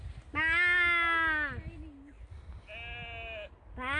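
A person imitating a sheep with a loud, long, drawn-out 'baa' that sags slightly in pitch. About three seconds in, a fainter, shorter and higher bleat follows, which sounds like a distant sheep answering.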